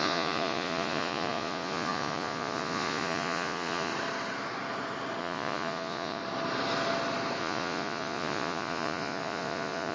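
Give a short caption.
Rotary floor machine (the kind used to buff store floors) sanding down a patched hardcourt tennis court, powered by a portable generator: a steady grinding noise with a constant hum.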